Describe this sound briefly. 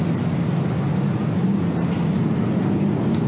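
Steady busy-street ambience dominated by a constant low rumble of road traffic.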